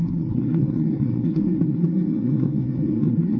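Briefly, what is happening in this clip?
Steady low rumble of a Boeing 777-300ER cabin in cruise, engine and airflow noise heard from an economy window seat.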